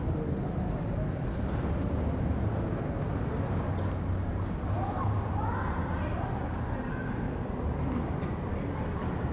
Calçadão de Londrina: Passagem de estudantes e comércio fechando - Passagem de estudantes e comércio fechando / Students passing and closing trade
Panorama sonoro: grupos de estudantes passava pelo Calçadão no fim de tarde, após o término das aulas, enquanto portas de aço das lojas estavam sendo fechadas. Um caminhão equipado com caixas de som passava por uma das ruas anunciando título de capitalização com grande intensidade.
Sound panorama: Groups of students passed the boardwalk without end of afternoon, after the end of classes, while steel doors of the stores where it is closed. An equipment truck with loudspeakers passed by one of the streets announcing capitalization title with great intensity.
- Centro, Londrina - PR, Brazil, 10 May 2017, 17:50